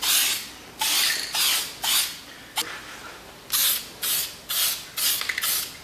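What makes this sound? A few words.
spray can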